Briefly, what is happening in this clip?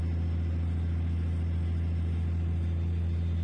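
Diesel vehicle's engine and road noise heard from inside the cab while driving at a steady speed: an even, low drone.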